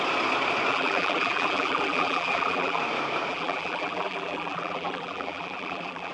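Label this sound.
diesel locomotive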